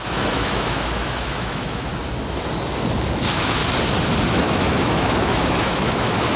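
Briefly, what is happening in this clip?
Small waves breaking and washing up a sandy beach.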